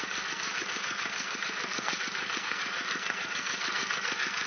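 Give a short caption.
Small engine driving a pump that draws the water out of the pond, running steadily with a fast, even beat.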